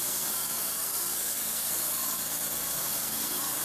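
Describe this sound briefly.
Homemade band sawmill's gasoline engine running steadily.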